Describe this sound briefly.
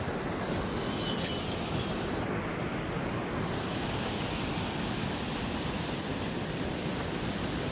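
Water pouring over the dam spillway into the pool below, a steady rushing roar with no pause.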